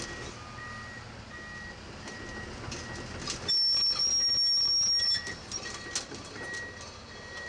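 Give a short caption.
Komatsu PC200-10 hydraulic excavator running and moving.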